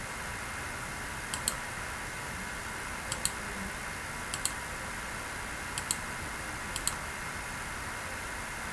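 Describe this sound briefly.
Sparse clicks of a computer mouse, about a dozen, some in quick pairs or short clusters, over a faint steady hum and hiss.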